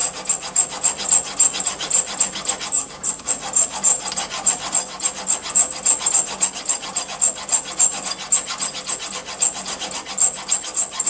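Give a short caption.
Flat hand file rasping back and forth across a small steel drill rod in steady, continuous strokes, cutting a flat. The file's safe edge rides against the flange of the filing rest's rollers.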